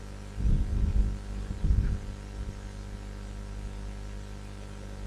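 Steady low electrical mains hum, with a few soft low bumps about one and two seconds in.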